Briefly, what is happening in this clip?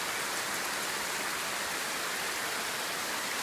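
Steady rush of a mountain stream cascading over rocks.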